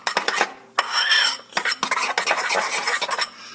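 A utensil stirring a glue and shaving cream slime mixture in a bowl, scraping and clicking against the bowl in quick, irregular strokes, easing off briefly near the end.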